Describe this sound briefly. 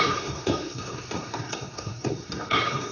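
A steel spoon stirring and scraping against a clay pot of onions and spices frying in oil, over a steady sizzle.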